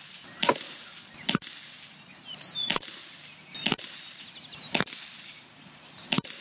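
Daisy Powerline 415 CO2-powered BB pistol firing seven shots, about one to one and a half seconds apart, each a sharp pop with a second short tap right behind it.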